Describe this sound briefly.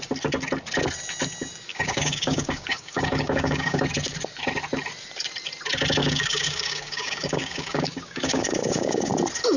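Hand sanding a poplar crankbait blank held in a vise with 120-grit sandpaper.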